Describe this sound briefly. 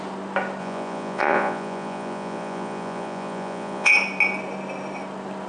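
Tall drinking glass handled on a granite countertop.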